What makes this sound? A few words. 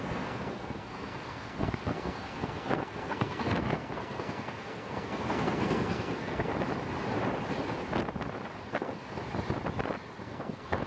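passing train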